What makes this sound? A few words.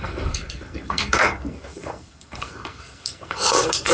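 noodle slurping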